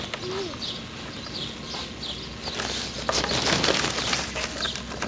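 Birds chirping, short high calls repeated a few times a second over steady outdoor background noise, with a brief louder rustle a little past halfway.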